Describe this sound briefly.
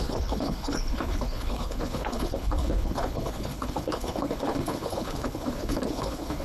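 Muscovy ducks and chickens pecking grain from a feeder: a rapid, irregular patter of beak taps on the feed and trough.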